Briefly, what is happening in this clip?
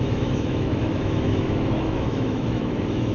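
Metal lathe running, its chuck spinning a cylindrical workpiece: a steady machine hum with a constant tone.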